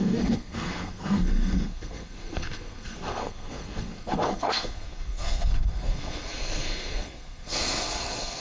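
Soft pastel rubbed and scratched across the painting surface in short strokes, with handling noises and a dull low knock about five and a half seconds in.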